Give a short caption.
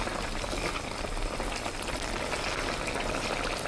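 Chicken gravy bubbling and sizzling in a pot as it simmers and is stirred with a wooden spatula.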